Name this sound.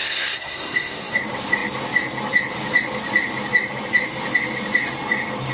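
angle grinder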